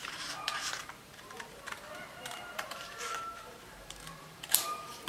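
Scissors cutting through a sheet of paper in a run of short snips, with paper rustling. Louder crackles of paper come about four and a half seconds in and again just before the end as the cut pieces are separated and lifted.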